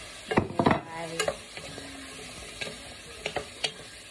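Capsicum and snake beans sizzling in a frying pan as they are stirred, with a utensil knocking and scraping against the pan, the loudest knocks about half a second to a second in.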